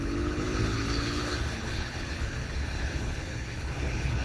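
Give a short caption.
Kawasaki Z125's small single-cylinder engine running as the motorcycle rides along.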